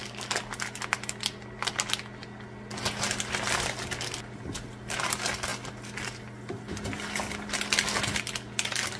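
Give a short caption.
Electric cooktop humming steadily under a pot of boiling water, with bursts of packet crinkling and rustling as instant-noodle packaging and a flakes sachet are opened and shaken out over the pot.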